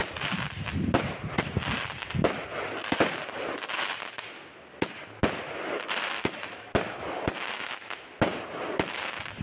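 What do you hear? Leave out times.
A 70-shot fireworks cake firing shot after shot, each one launching and bursting overhead.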